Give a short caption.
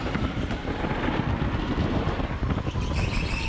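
Electric go-kart heard from the driver's seat at speed: a whine that rises and falls as it accelerates and brakes, tyres squealing through the corners, and a steady rumble over the bumpy concrete.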